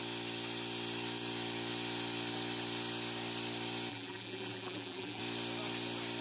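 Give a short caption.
Motor-driven water pump running steadily with a constant hum, while a strong hose jet sprays water.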